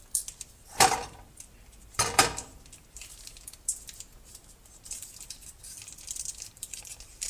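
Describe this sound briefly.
Food packets being handled and opened: plastic and foil crinkling in irregular crackles.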